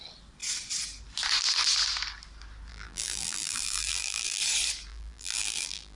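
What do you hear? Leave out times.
Aerosol spray paint can spraying in several short hissing bursts.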